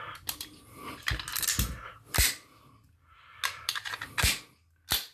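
Semi-automatic pistol being cleared of a double feed with snap caps: a string of sharp metal clicks and clacks from the magazine and slide being worked, with two louder clacks about two and a half and four and a half seconds in, and soft handling noise between them.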